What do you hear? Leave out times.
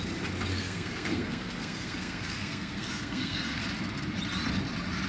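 An electric locomotive running light along the line, its wheels rumbling and clicking over the rails.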